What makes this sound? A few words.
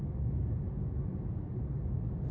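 car interior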